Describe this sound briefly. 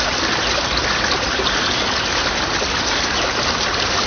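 Steady rushing noise of running water, even throughout with no distinct knocks or calls.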